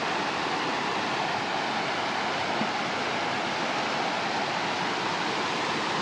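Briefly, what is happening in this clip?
Mountain creek rushing steadily over rocks and small cascades.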